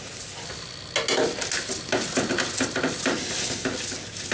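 Screwdriver turning screws out of the metal bottom cover of a Sanyo VHR-7700E video recorder: a sharp click at the start, then a run of small clicks and metal scrapes.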